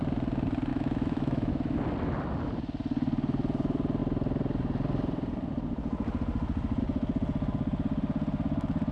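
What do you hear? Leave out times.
Motorcycle engine running at low trail speed, its pitch and level stepping up and down as the throttle opens and closes.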